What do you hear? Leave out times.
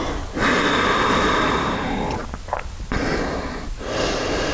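A person breathing slowly while holding a yoga pose.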